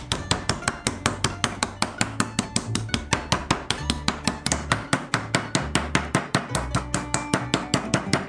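Metal meat mallet rapidly pounding chicken breast fillets through cling film on a wooden cutting board, an even run of about six sharp strikes a second that stops just before the end.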